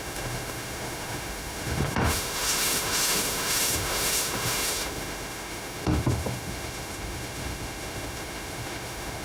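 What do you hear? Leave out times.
Egg pancake with onion and bell pepper frying in a nonstick pan, a faint steady sizzle.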